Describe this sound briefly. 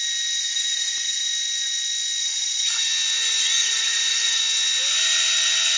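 Steady high-pitched whine made of several tones over a hiss.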